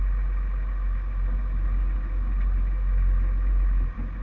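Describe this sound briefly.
Toyota HZJ75 Land Cruiser's 1HZ inline-six diesel engine running as the truck drives slowly over a rough dirt track.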